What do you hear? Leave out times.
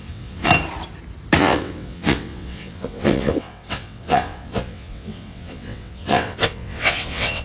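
Machete chopping the husk of a young green coconut on a wooden block.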